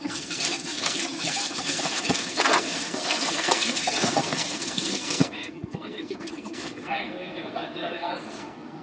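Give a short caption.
Washing up at a small stainless-steel kitchen sink.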